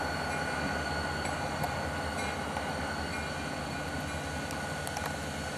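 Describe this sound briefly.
EMD GP40 diesel-electric locomotives, with turbocharged V16 EMD 645 engines, running steadily: a constant low engine sound with a steady high whine over it and a few faint clicks.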